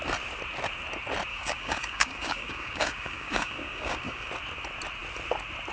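Close-up eating sounds: several people chewing and smacking on lettuce-wrapped stir-fried pork and kimchi, with many short sharp clicks of chopsticks against the food and the iron lid, over a steady high hiss.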